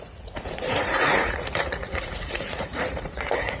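A metal zipper on a small purse's pocket being drawn, a short rasp about a second in, with a couple of sharp clicks and rustle from handling the bag.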